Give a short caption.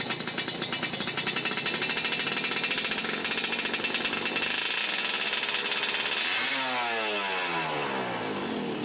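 Suzuki two-stroke underbone motorcycle running through an aftermarket AHM Malaysia racing exhaust.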